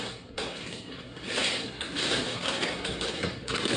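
Clear plastic packaging crinkling and rustling in several surges as an item is pulled out of it by hand, with a few light taps.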